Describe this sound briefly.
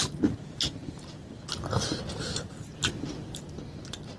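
A person eating close to the microphone: chewing and biting food, with irregular crunches and sharp clicks.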